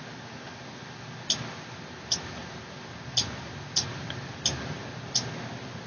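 Computer mouse clicks: about six faint, sharp clicks at irregular intervals over near silence, as parts are clicked and dragged on screen.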